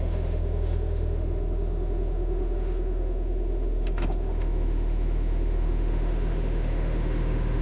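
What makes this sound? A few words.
van engine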